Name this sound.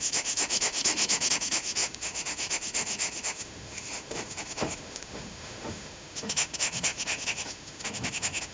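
pen on paper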